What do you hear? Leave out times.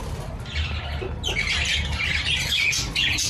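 A flock of budgerigars chattering and warbling without pause, many birds calling over one another, over a steady low hum.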